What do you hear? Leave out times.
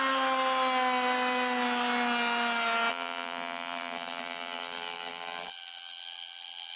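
Electric plunge router running at speed and cutting into an MDF board, a loud steady whine. Its pitch sags slowly while it cuts.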